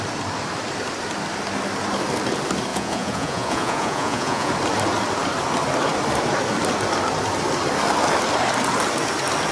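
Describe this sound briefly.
Model railway train running along the track, heard close up from a camera riding on it.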